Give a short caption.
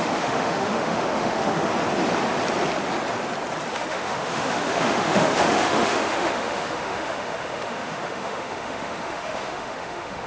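Sea waves washing onto a rocky shore.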